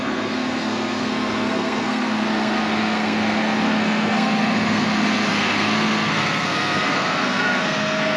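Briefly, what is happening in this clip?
New Holland T6 tractor's diesel engine running steadily as the tractor drives in close.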